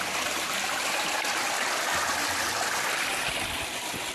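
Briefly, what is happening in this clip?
Shallow mountain stream trickling over rocks in a stone-lined channel.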